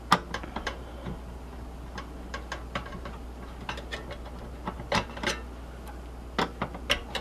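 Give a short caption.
Irregular sharp clicks and taps of a screwdriver and metal parts as the CPU heat sink is unscrewed and lifted off in a Dell T320 tower server, some in quick clusters.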